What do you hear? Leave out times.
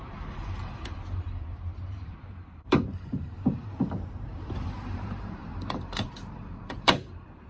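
Sharp clicks and knocks of a VW Touran exterior door handle being handled at its door recess.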